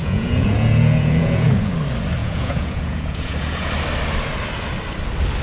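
Small outboard motor on an aluminium tinny, its revs dipping and climbing back, then throttled down and fading out about two seconds in as the boat runs up onto the beach. Small waves then wash up onto the sand.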